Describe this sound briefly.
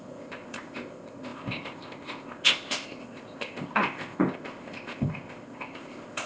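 Eating crispy fried chicken strips: irregular crunching and mouth clicks from chewing, with scattered sharp taps.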